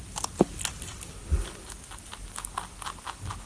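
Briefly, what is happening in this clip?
Dutch rabbit chewing broccoli: faint, quick crunching clicks in runs.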